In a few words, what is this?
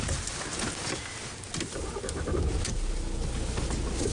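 car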